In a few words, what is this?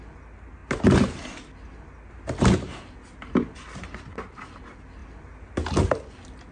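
dog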